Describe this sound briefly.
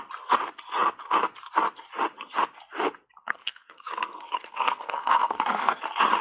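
Mouth crunching and chewing big bites of refrozen, reshaped ice coated in passionfruit pulp: a dense, rapid run of crisp crunches with only brief pauses.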